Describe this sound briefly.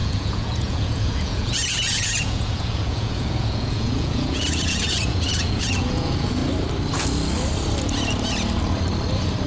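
Birds chirping and calling at intervals, in short high-pitched bursts, over a steady low rumble.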